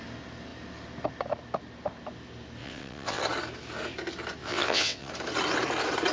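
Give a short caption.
An aftermarket exhaust pipe section being handled and slid into place under a car: a few light clicks.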